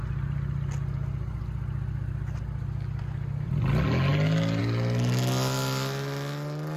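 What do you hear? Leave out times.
2014 Dodge Charger's 3.6-litre V6 idling steadily through a true dual exhaust with Dynomax Race Bullet resonators.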